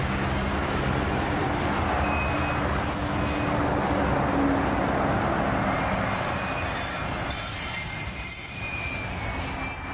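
Freight train's steel wheels rolling on the rails as hopper wagons pass, a steady heavy rumble with thin high-pitched wheel squeals that come and go.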